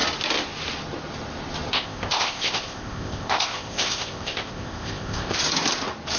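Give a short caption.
Kitchen handling noise: crusty baked baguettes knocking and rubbing against each other and against aluminium trays as they are gathered by hand, many small knocks and clatters over a steady low hum.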